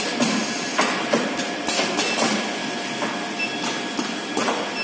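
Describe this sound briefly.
Automatic thermocouple welding and crimping machine running.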